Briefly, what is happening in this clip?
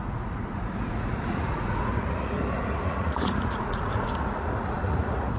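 Steady low background rumble on the microphone.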